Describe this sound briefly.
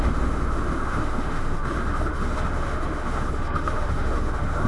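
Boat engine idling steadily, with choppy water splashing against the wooden hull.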